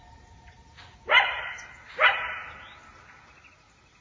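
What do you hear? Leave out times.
A coyote giving a bark-howl.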